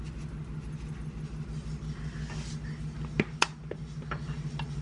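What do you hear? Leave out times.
Light taps of a wooden spoon in a ceramic bowl as a dressing is mixed.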